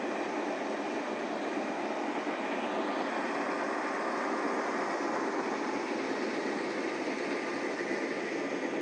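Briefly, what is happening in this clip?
Wirtgen cold milling machine running.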